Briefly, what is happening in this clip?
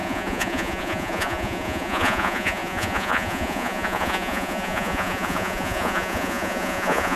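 Footsteps crunching on gravel as someone walks alongside a pickup, in short irregular clicks over a steady low hum.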